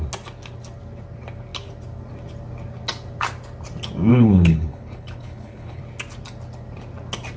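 A person chewing food close to the microphone, with scattered wet mouth clicks and smacks. About four seconds in comes a short hummed "mmm" that falls in pitch.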